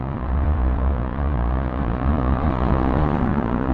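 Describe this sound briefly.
Cars passing on a street one after another, their tyre and engine noise growing louder and fading as each goes by, over a low rumble.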